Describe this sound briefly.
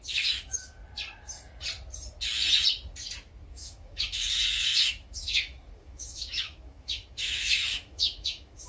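Small songbirds chirping busily.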